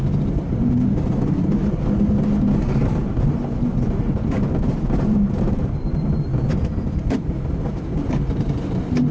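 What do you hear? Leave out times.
Car engine and road noise heard from inside the cabin while driving, the engine note rising and falling with speed. A few brief knocks and clicks are heard along the way.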